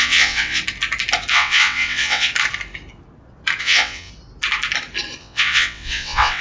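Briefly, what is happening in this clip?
Typing on a Gamakay K87 acrylic mechanical keyboard fitted with KTT Kang White linear switches and XDA-profile keycaps, built to be loud.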